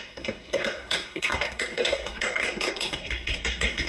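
A spoon stirring sugar through strawberry purée in a glass blender jug, clinking against the glass about four times a second.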